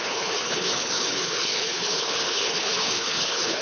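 Handheld angle grinder running steadily against steel, its disc grinding the metal with a continuous high whine and rush.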